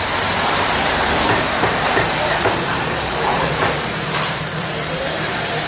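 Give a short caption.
Steady rumble of road traffic.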